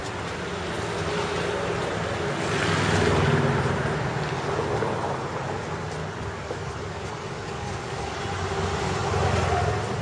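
Road traffic noise: motor vehicles running along the street, a steady rumble that swells louder about three seconds in and again near the end as vehicles pass close.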